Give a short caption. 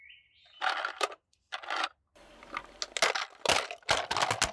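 Hard plastic toy trucks cracking and snapping under a car tyre. A few light plastic clicks come first.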